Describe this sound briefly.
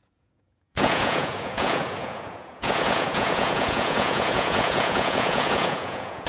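Diamondback AR-15 rifle fired rapidly in semi-auto: two single shots.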